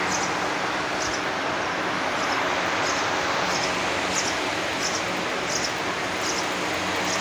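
Steady whir of ceiling fans with an even electrical hum and hiss, and faint high-pitched chirps repeating about every two-thirds of a second.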